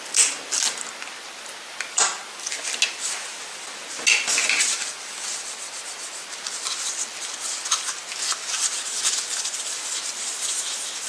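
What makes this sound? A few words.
rubbing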